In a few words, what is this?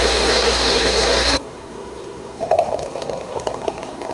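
food processor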